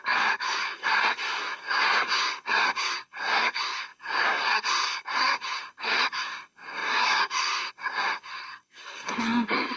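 A person gasping and panting heavily, with quick ragged breaths about two a second. A few of the breaths near the end are voiced, as short low moans.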